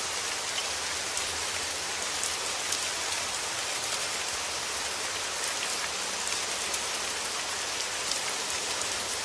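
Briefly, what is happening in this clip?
Steady rain falling: an even hiss with scattered sharper drop ticks.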